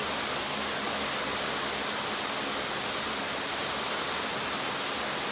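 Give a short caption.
Turboprop engines of a C-130-type transport running loud and steady at close range, an even rush of noise over a steady low propeller hum.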